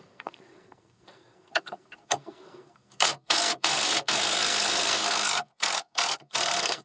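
Ryobi cordless impact wrench hammering at a seized brake caliper carrier bolt in several loud bursts, the longest about a second and a half, starting about two and a half seconds in after a few light clicks and knocks.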